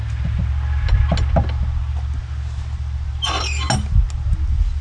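Scattered light clinks and knocks from a wooden plank door and its hardware being handled in its frame, the sharpest about three and a half seconds in, over a steady low rumble.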